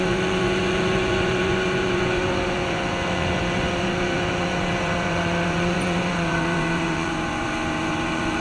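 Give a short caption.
Suzuki 40 hp outboard motor running steadily at cruising speed, pushing a jon boat along.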